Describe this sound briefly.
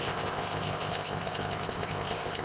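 Steady, dense crowd noise from a packed stadium, with no breaks or single standout event.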